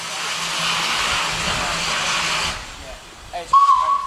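Steam hissing from a locomotive, stopping abruptly about two and a half seconds in. Then a steam locomotive's whistle sounds one short, steady high note for about a second, the loudest sound here.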